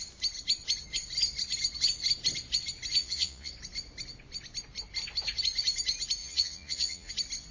Birds from window in evening. ST350 mic. Stereo decode
United Kingdom, European Union, 25 April 2013